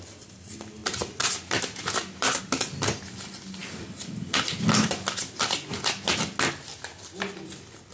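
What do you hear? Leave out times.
A deck of oracle cards being shuffled by hand: a long run of quick, irregular card clicks, broken by several short pauses.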